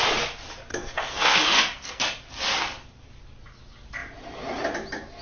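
Wheeled sack cart for 30 kg rice bags being handled and pulled over the floor: irregular rattling and scraping of its metal frame and wheels, with a few short knocks.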